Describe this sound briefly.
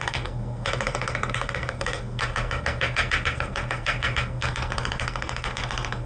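Typing on an Angry Miao Cyberboard R3 mechanical keyboard with lubed Marshmallow linear switches and GMK Noel ABS keycaps: a dense stream of keystrokes broken by a few short pauses, picked up by an on-camera microphone.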